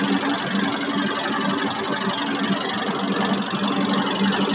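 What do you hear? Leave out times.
Diesel injector test bench running a HEUI injector test on a Caterpillar C7/C9 injector, its HEUI oil pump and drive running steadily.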